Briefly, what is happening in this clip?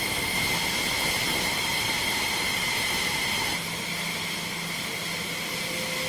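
F-16C Block 52 Fighting Falcon's turbofan engine running at idle on the ramp: a loud steady jet roar with high whistling whine tones.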